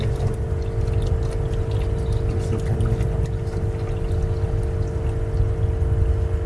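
A small electric pump hums steadily at one pitch over a low rumble, with water trickling and a few faint drip-like ticks.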